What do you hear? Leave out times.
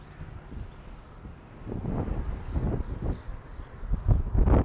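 Wind buffeting the microphone.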